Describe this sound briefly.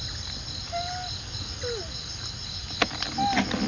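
Forest insects (crickets or cicadas) singing.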